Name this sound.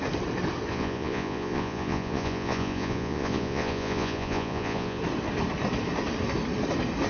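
steam train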